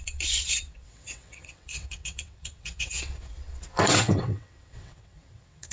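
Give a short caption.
A hand pick scraping caked carbon deposits out of the square bore of an Arctic Cat APV power valve part, in several short scratchy spells. A few sharp knocks come in between.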